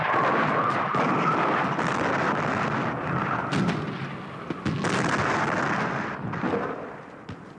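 Battle din on an old film soundtrack: a continuous noisy roar with scattered sharp gunshots, thinning briefly near the end before the din returns.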